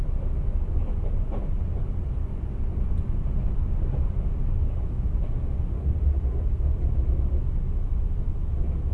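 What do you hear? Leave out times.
Kintetsu 26000 series Sakura Liner electric train heard from inside the passenger car while running: a steady low rumble of the wheels on the track.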